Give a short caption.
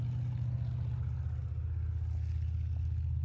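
Pickup truck engine running under load at a steady pitch as the truck spins donuts in the snow.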